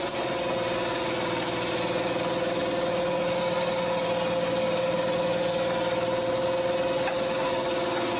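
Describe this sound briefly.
Steady drone of a fishing boat's engine machinery running while a gillnet is hauled aboard.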